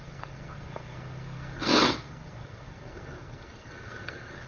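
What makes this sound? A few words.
ATV engine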